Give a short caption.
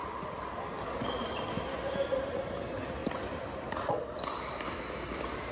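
Sharp pops of pickleball paddles and balls striking and bouncing on a hardwood floor, echoing in a large gym over a background murmur of voices.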